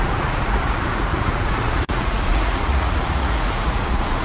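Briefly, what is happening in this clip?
Steady city road-traffic noise heard from a bicycle on the move.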